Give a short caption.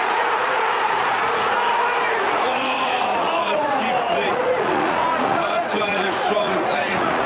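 Football stadium crowd singing and chanting, many voices at once, loud and steady.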